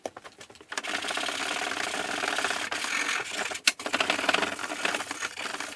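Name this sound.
power drill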